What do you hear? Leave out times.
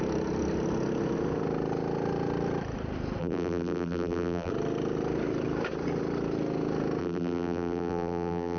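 Racing kart's small single-cylinder engine running hard close to the microphone.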